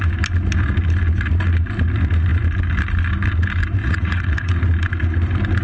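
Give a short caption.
Steady, loud rumble of wind and road vibration picked up by a seat-post-mounted GoPro on a moving road bicycle, unchanging throughout.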